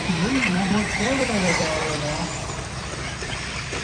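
A person's voice, drawn out and swooping up and down in pitch, for the first couple of seconds, then dropping away. What remains is a steady background hiss.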